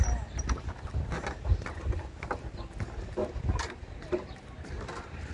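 Footsteps on the wooden planks of a lake dock, a series of irregular knocks, with wind rumbling on the microphone.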